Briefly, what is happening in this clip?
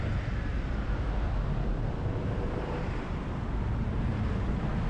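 Road noise from a car being driven: a steady rumble of engine and tyres that swells and eases several times.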